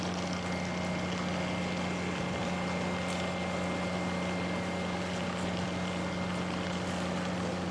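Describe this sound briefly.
Diesel locomotive engines idling: a steady drone with a pulsing beat.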